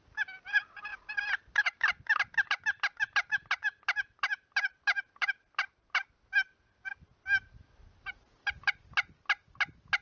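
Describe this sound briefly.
Turkey yelping.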